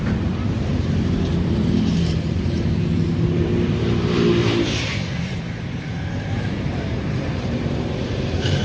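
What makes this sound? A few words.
engine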